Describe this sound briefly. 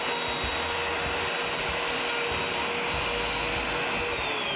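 Bosch plunge router running steadily with a high motor whine as it routes a slot in a wooden bed board through a template.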